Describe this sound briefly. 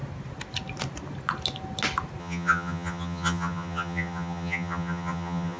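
Sunflower oil being poured from a plastic bottle into a small glass tumbler: scattered light clicks and ticks of the bottle and glass.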